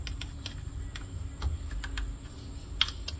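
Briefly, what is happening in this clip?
Small irregular clicks and scratches of a thin metal tool picking at the sticker and plastic underside of a Microsoft Wireless Mobile Mouse 3500.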